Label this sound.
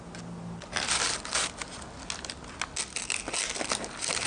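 paper crinkling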